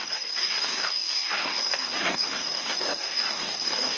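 Footsteps crunching through dry leaf litter, with a steady high-pitched insect drone.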